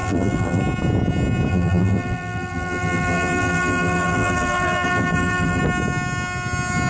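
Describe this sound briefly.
A horn blowing one long, unbroken blast, sounded for the launch of a tanker sliding down the slipway, over a steady low rumble of wind and crowd.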